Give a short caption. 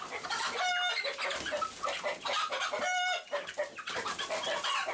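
Young chickens clucking and squawking as one is caught and held for wing trimming.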